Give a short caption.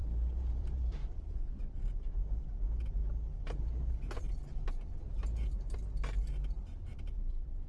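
Cab of a Mitsubishi Triton ute driving over a bumpy track: a steady low engine and tyre rumble, with scattered clicks and rattles from the vehicle. There is a squeak that the driver wants to stop and check.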